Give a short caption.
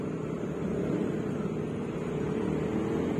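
Engine drone and road noise heard from a moving vehicle in traffic, with wind on the microphone.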